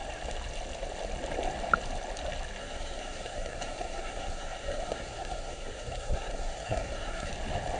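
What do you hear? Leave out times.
Muffled underwater water noise heard through a submerged camera housing.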